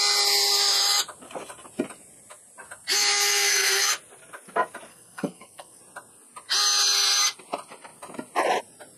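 Cordless drill boring pilot holes into a wooden board: four runs of a second or so each, the motor's steady whine starting and stopping, with light clicks and knocks of handling between runs.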